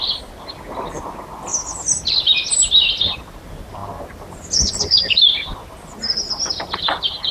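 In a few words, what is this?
woodpecker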